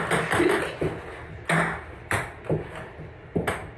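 Ping pong balls bouncing: about ten sharp, hollow clicks at irregular spacing.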